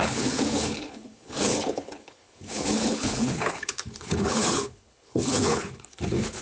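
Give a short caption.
Drawers of an old chest of drawers being pulled open and pushed shut over and over, scraping and rumbling in their worn runners, about eight strokes.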